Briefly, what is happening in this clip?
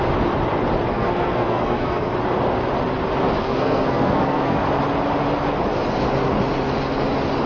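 Honda Fireblade's inline-four engine pulling steadily at road speed, nearly buried under loud wind rush on the microphone.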